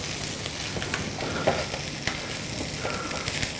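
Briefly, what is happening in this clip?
Tilapia fillet sizzling on the hot ribbed plate of a T-fal OptiGrill electric contact grill: a steady faint hiss with small crackles.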